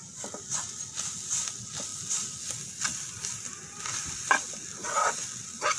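Grated coconut frying in coconut oil in a metal pan, with a light sizzle, while a steel spoon scrapes and stirs it in quick strokes, about two or three a second.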